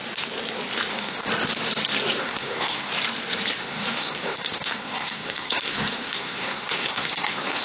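White foam-bead slime squeezed and stretched by hand, giving irregular sharp crackles and pops, with one louder pop about four and a half seconds in.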